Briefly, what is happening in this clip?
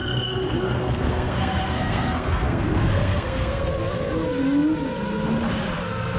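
Drift cars' engines revving in repeated rising sweeps while their tyres squeal through long slides.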